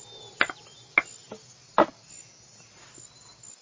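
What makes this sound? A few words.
footsteps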